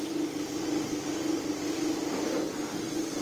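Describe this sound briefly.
High-pressure washer running, its pump humming steadily under the hiss of the water jet spraying against a jeep's tyre and bodywork.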